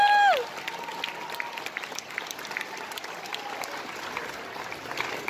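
A student string orchestra holds its final note, which cuts off just under half a second in, and the audience then applauds steadily.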